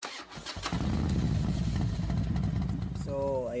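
An engine starts up and runs with a rapid, pulsing low rumble for about two and a half seconds. A man's voice comes in near the end.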